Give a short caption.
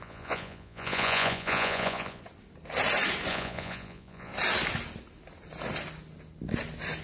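Rabbit digging and moving through crumpled newspaper in a cardboard box: irregular bursts of paper rustling and crinkling.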